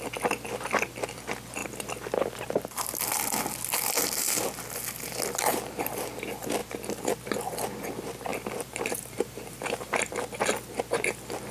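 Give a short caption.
Close-miked biting and chewing of a crusty chocolate ring bread, a constant patter of small crunchy clicks.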